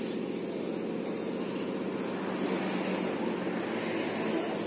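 A large diesel bus engine idling steadily, with a fast, even low chugging.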